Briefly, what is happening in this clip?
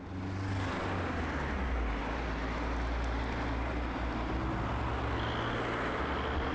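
Road traffic heard while riding along a road.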